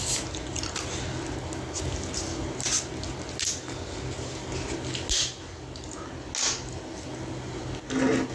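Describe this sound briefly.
Scattered clicks, knocks and short hissing sounds as a plastic cola bottle is handled and opened, over a steady low hum.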